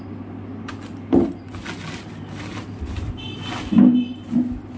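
White plastic delivery bag being handled and pulled open, rustling and crinkling. There is a sharp snap about a second in and another loud burst about three and a half seconds in.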